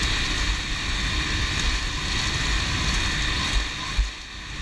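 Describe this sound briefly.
Honda CRF110 pit bike's small single-cylinder four-stroke engine running steadily at riding speed, with rumble and wind noise.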